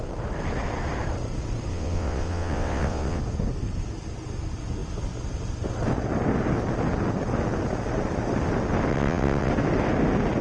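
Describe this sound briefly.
Motorcycle engine running while riding along a dirt track, mixed with wind buffeting on the helmet camera's microphone.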